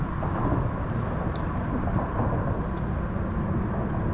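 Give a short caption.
Wind buffeting the microphone: a steady, unbroken low rumble.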